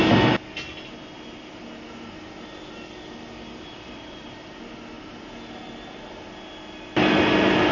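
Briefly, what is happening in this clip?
Steel wheel rim production machinery running.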